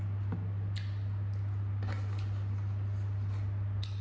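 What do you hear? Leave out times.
A loud, steady low hum.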